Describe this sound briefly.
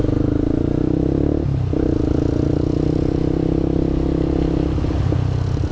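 Yamaha R15 v2's single-cylinder engine running at steady revs, its pitch holding nearly level throughout.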